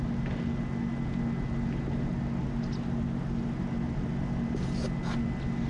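Steady low hum of an idling engine, a few even low tones holding unchanged, with a couple of faint ticks about five seconds in.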